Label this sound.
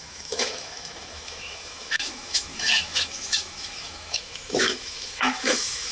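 sizzling pot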